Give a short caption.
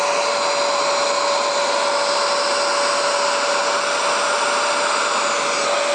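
Bissell Spot Clean Pro carpet extractor running steadily: a constant motor whine with a rushing suction hiss as the hand tool sprays and draws dirty water out of a carpet floor mat.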